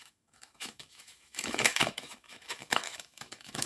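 Crinkling and rustling of a thin printed wrapper being squeezed and shaken by hand, in irregular bursts that start after about a second and a half, as a small item stuck inside is worked out.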